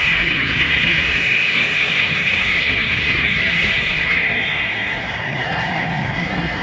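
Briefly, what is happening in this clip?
Jet aircraft engines running loudly with a high whine while the plane rolls along the runway.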